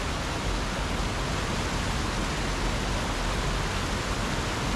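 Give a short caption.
Whitewater rushing loudly and steadily through a class 2 river rapid over rock ledges.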